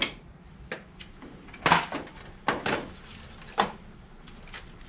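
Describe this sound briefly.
Cordless drill-driver run in about ten short bursts, each spinning up and stopping, as it backs out the fasteners holding the lower front lamps of a 1995–2000 Chevy Tahoe. A few light clicks and knocks come between the bursts.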